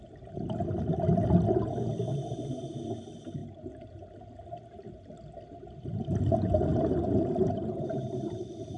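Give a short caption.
Scuba exhalation bubbles bursting from a diver's regulator, heard underwater.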